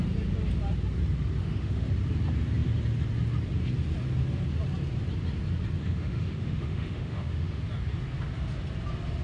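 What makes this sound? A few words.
traffic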